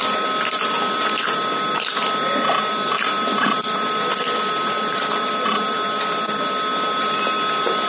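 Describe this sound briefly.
Close-up chewing of a soft, syrupy kala jamun.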